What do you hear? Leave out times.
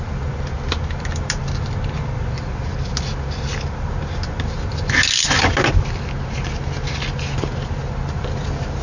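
Vinyl skin film being hand-cut and peeled: a few faint clicks and ticks of the utility knife and film.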